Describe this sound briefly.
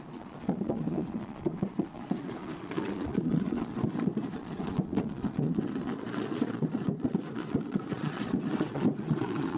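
Homemade apple scratter (a drum studded with screws) running, a steady machine hum under irregular knocking and clatter.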